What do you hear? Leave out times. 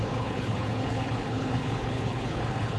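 Steady mechanical hum of the berthed car ferry Silver Queen's machinery running, with a few steady tones over the drone.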